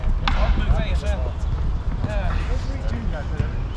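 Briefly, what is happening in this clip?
Pickleball rally: sharp pocks of paddles striking the hollow plastic ball and the ball bouncing on the hard court, in quick irregular succession throughout, with a few brief shouts from players.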